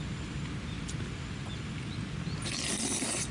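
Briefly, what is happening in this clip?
A person slurping cold curry udon noodles.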